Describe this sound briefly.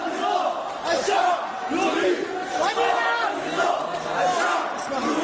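A large crowd of street demonstrators shouting together, many voices overlapping without a break.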